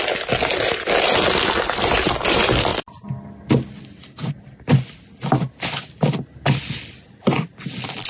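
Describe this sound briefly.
Three slime-play sounds in turn.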